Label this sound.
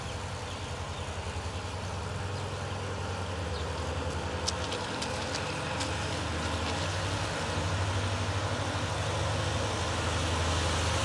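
diesel locomotive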